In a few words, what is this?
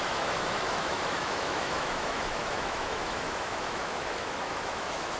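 wind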